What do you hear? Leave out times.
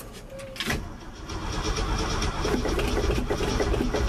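1974 Ford F250's starter cranking the engine on its first cold start of the year: a short burst of cranking, a pause with a click.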